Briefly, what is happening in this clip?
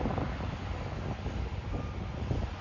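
Diesel engine of heavy earthmoving machinery running steadily.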